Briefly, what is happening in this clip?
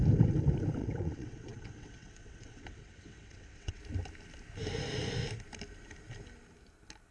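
Diver breathing through a regulator underwater.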